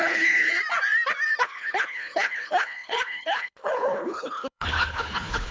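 A person laughing hard in quick repeated bursts, about three to four a second. About four and a half seconds in it cuts to another laugh over a low hum.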